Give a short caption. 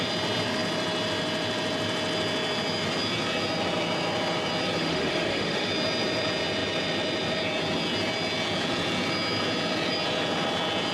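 Helicopter in steady flight, heard from inside the cabin: a constant drone of engine and rotors with a steady whine running through it.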